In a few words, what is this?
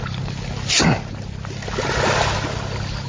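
fish splashing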